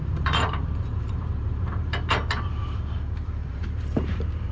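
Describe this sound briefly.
Heavy truck diesel engine idling steadily.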